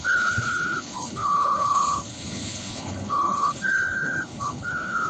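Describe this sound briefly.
A person whistling a tune.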